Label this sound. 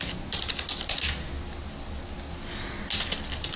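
keyboard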